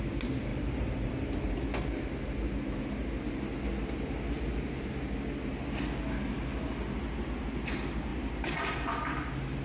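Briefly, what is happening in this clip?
Steady low machinery hum.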